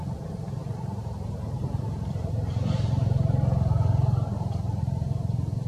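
Low rumble of a motor vehicle's engine, growing louder about two and a half seconds in and easing off again a couple of seconds later.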